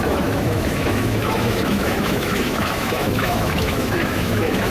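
Liquid bubbling and sizzling in a large paella pan: many small crackles over a steady low hum.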